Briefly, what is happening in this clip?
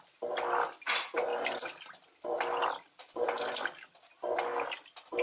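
Electrolux Turbo Economia LTE 12 top-load washer in its agitation stage.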